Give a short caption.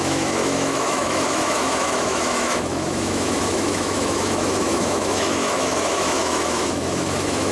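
Electric wood-and-branch chipper, driven by a 2 HP (1500 W) electric motor, running loud and steady as it shreds branches and leaves into fine chips.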